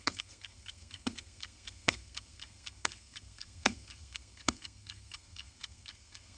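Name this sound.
alarm clock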